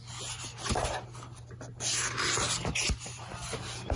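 Paper pages of a hardback book being turned and handled: a few soft papery rustles, then a sharp tap about four seconds in.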